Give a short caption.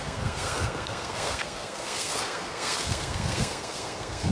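Wind buffeting the microphone in low, uneven gusts.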